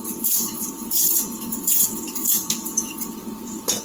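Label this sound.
knife cutting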